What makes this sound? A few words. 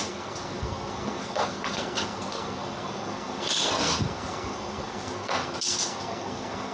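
impact driver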